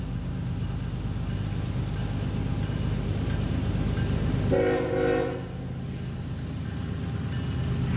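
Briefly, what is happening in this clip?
Diesel freight locomotive horn sounding a long blast, a short one and a longer one.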